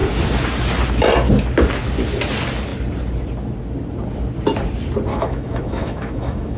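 Objects handled on a desk: two sharp knocks early on as things are set down, then a few light clicks as a wooden flip calendar's blocks are turned, over a quiet room hum.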